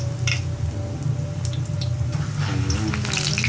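Gram-flour-battered spinach leaves deep-frying in hot oil for pakoras: a steady sizzle with scattered crackles and pops that thicken in the last second, over a low steady hum.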